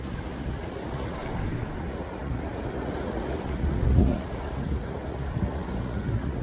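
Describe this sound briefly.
Sea breeze rumbling on the microphone over the wash of sea water below.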